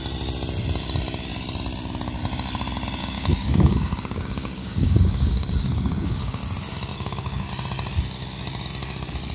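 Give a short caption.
Chainsaw engine idling steadily.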